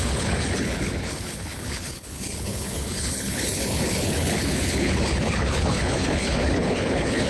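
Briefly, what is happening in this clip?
Freight train's hopper cars and flatcars rolling past.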